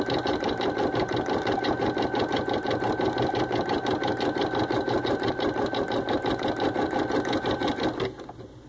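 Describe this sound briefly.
Baby Lock Ellure Plus embroidery machine stitching at a fast, even rhythm.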